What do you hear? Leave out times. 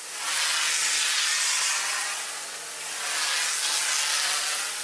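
Jet of an on-board electric pressure washer (The Road Wave) hissing steadily as it sprays, with a steady low hum underneath.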